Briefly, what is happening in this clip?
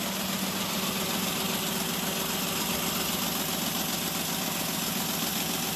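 Toyota Wigo engine idling roughly with the air conditioning on, a steady rattling with an even pulse and a shaking, uneven running. It is misfiring on cylinder 3, which the scan and inspection trace to a broken wire, an open circuit at the number 3 fuel injector.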